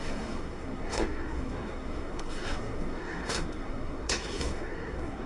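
Nylon spatula clicking and scraping against a granite-coated nonstick tava as a chapati is lifted off and set on a steel plate: about half a dozen short clicks and scrapes, one slightly longer scrape a little past the middle.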